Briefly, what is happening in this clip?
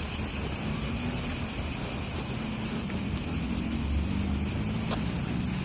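A dense, steady chorus of singing insects: a high-pitched, unbroken shrill drone.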